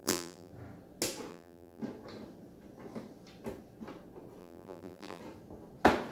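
Hard plastic Playmobil fire-station parts clicking and knocking as pieces are pressed and snapped onto the take-along case: a handful of separate sharp knocks, the loudest near the end.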